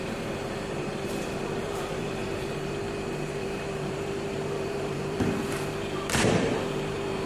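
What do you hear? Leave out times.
Steady mechanical hum with a constant low tone, like a motor or compressor running.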